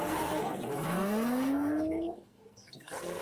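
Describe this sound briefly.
City bus engine and drivetrain heard from inside the cabin.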